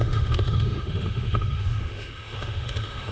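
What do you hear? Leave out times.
Mountain bike riding fast along a forest dirt trail.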